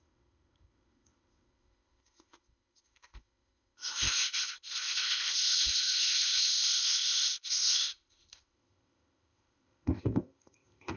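A small sharpening stone being lapped by hand on a granite plate in 50-micron boron carbide slurry: a steady gritty hiss for about four seconds, with a brief break near the start. A few short knocks follow a couple of seconds later.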